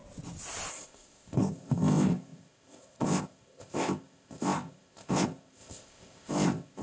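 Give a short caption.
Embroidery thread being drawn through fabric stretched taut in an embroidery hoop: a series of short rasping pulls, one per stitch, as buttonhole stitches are worked around a petal's edge.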